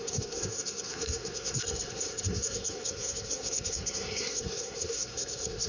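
Insects chirring steadily in grassland: a rapid, high-pitched pulsing trill that runs without a break. Beneath it there is a faint steady hum and some irregular low rumbles.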